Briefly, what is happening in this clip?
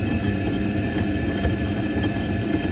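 Electrolux EWC1050 washing machine running on its cotton 90 °C programme.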